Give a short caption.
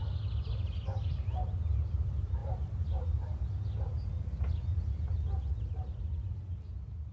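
Outdoor ambience.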